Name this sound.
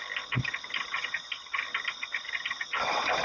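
clicks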